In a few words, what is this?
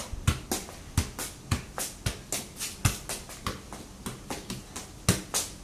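football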